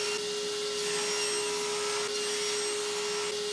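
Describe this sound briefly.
Table saw with a single blade running steadily.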